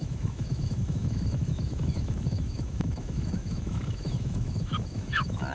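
Zebra calls over a dense low rumble: short yelping calls about four and a half seconds in, then a braying call starting near the end.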